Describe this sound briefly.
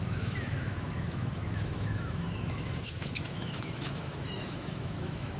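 Young long-tailed macaques squealing as they play-fight.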